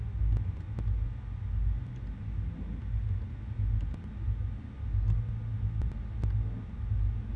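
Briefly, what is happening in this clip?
A loud, wavering low rumble of background noise, with faint scattered keyboard clicks from code being typed.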